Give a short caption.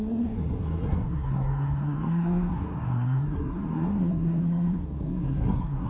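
Toyota JZX100 Mark II's straight-six engine heard from inside the cabin, revving up and dropping back over and over as the throttle is worked through a run of drifts.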